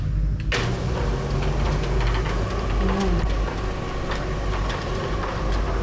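Electric roller shutter motor running as the shutter rolls up, starting suddenly about half a second in, with the slats ticking as they wind onto the roller. One sharp knock a little past halfway.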